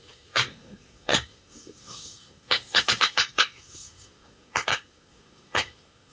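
Orange silicone push-pop fidget toy having its bubbles pressed by a finger, each one giving a sharp pop. A few spaced pops come first, then a quick run of about six a little past the middle, then a pair and a few single pops.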